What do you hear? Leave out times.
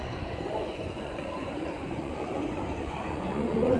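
Indistinct hubbub of many voices and echoing noise in a large crowded hall.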